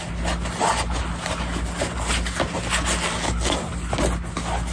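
Soft rustling and scattered light clicks of a fabric tablet sleeve and its packaging being handled, with the sharpest click a little before the four-second mark.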